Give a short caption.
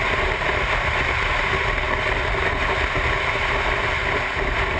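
Motorcycle cruising at highway speed: a steady engine drone mixed with heavy wind rush on the on-bike microphone.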